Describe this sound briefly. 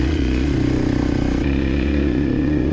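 Motorcycle engine running under way on a trail ride.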